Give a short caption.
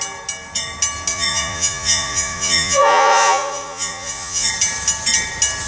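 Diesel locomotive's multi-chime air horn blowing for a grade crossing.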